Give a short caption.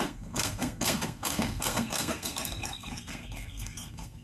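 Ratcheting multi-bit screwdriver clicking as a small star-head (Torx) screw is backed out.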